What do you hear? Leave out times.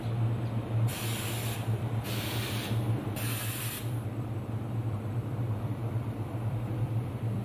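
A 4000 W gantry fiber laser welder welding the busbars of a prismatic-cell battery pack.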